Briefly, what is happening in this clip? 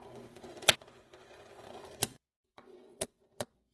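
Small magnetic balls clicking together one at a time as they snap into place: sharp clicks at irregular spacing, some in quick runs, with faint handling noise between them.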